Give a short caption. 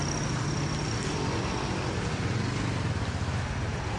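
Car engine running with road noise while driving, a steady low hum.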